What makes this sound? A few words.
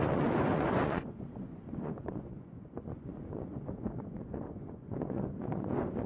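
jet engine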